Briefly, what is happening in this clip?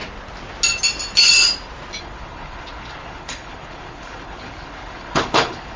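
Metal hand tools clinking and rattling as they are picked up and set down.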